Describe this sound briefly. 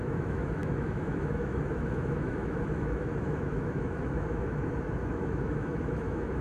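Steady cabin noise of an airliner in flight, engines and rushing air heard from inside the cabin as it descends.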